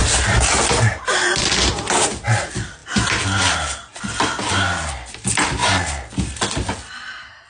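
A large kitchen knife chopping cucumbers on a cutting board, giving several sharp thunks. Between the chops a woman cries out and laughs.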